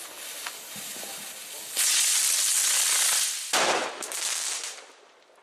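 A ground firework fizzes quietly, then bursts into a loud hissing spray of sparks about two seconds in. A sharp bang and a few crackling pops follow, and it dies away shortly before the end.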